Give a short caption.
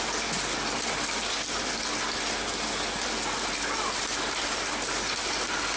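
Steady rain, with many small drops ticking as they fall.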